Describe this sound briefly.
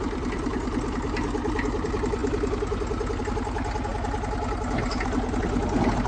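Old tractor's engine running steadily at low speed while the tractor is driven.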